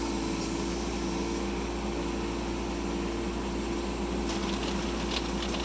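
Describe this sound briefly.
Bobcat E10 mini excavator's diesel engine running steadily under load, driving a hydraulic EE-DC1 drum cutter that grinds into a sandstone boulder.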